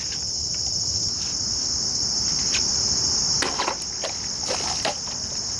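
A steady high-pitched chorus of early-morning insects, with a few sharp clicks and knocks about three and a half and four and a half seconds in as a heavy machete slices through a plastic water bottle on a wooden stump.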